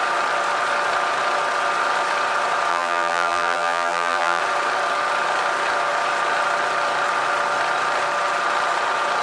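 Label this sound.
milling machine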